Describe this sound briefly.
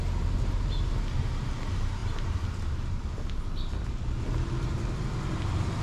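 City street traffic: a steady low rumble of passing cars and other vehicles.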